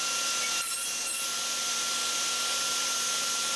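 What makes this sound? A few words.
table saw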